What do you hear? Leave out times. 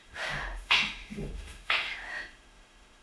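A woman breathing hard and out of breath from exercise.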